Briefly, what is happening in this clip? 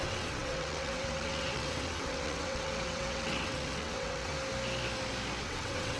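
Electric rotary sanding disc running steadily with a constant hum and hiss as the metal handle of an old cutter is held against it and sanded.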